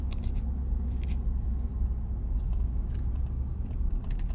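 Engine and road noise inside a moving pickup truck's cab: a steady low rumble, with a few light ticks.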